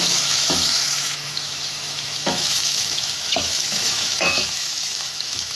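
Diced vegetables sautéing with a sizzle in a stainless steel pot while a wooden spoon stirs them, knocking against the pot a few times; the loudest knock comes about four and a half seconds in. The sizzle is stronger in the first second or so, then quieter.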